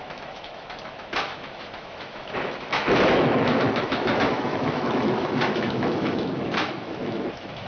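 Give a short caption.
Heavy rainstorm on an old film soundtrack: steady rain.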